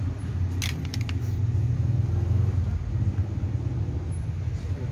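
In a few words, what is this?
spoon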